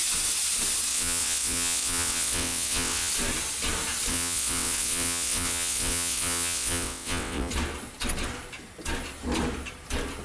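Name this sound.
steam locomotive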